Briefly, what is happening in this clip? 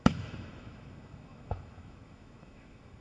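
Distant aerial firework shells bursting.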